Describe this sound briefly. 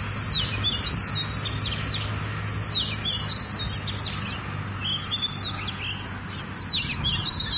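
Small birds chirping and singing over and over, quick high notes that slide downward, above a steady low rumble.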